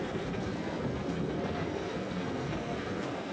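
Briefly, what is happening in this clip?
Train running on rails: a steady rumble and clatter of carriage wheels over the track.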